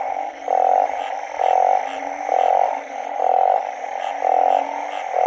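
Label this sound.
frog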